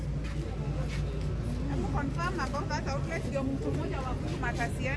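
People's voices talking in short stretches, about halfway through and again near the end, over a steady low rumble.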